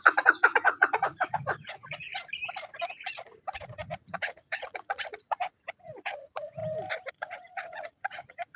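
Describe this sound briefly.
Chukar partridges calling.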